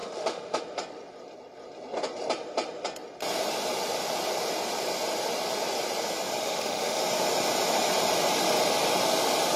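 Portable rechargeable white noise machine playing its train sound through its small speaker, a few spaced wheel clacks, then about three seconds in it cuts abruptly to a steady white-noise hiss that holds to the end.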